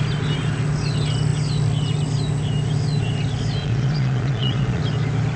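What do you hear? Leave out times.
Sakpattana KM-D 4.1 rice combine harvester running steadily under load while cutting and threshing rice, its turbocharged diesel engine holding an even pitch. Birds chirp faintly over the machine.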